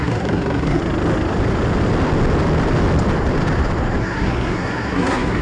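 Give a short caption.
Onboard sound of a SODI RT8 racing kart's engine running hard, loud and steady.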